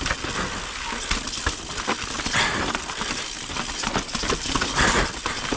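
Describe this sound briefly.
Mountain bike descending rocky dirt singletrack: tyres rolling and crunching over dirt and stones, with frequent rattles and clunks from the bike over the rough ground and a steady rush of wind on the microphone.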